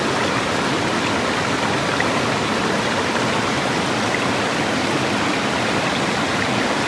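Steady rushing of a flowing stream, an even, unbroken wash of water noise.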